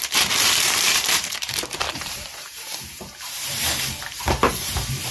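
Clear plastic bag of shredded Easter grass crinkling as it is handled and opened, with the grass rustling as handfuls are pulled out; loudest in the first two seconds, then quieter rustling and a few soft knocks.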